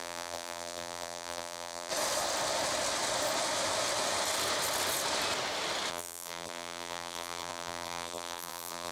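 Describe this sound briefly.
Gauge 1 model locomotive and wagons running along garden track, wheels rumbling and clicking on the rails.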